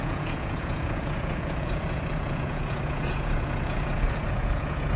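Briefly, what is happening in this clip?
Volvo FH 500 tractor unit's 13-litre straight-six diesel idling steadily.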